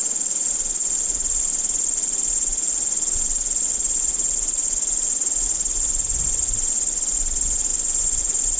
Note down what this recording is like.
Grasshoppers chirping late in the evening in a suburban garden. Recorded with Olympus LS-10.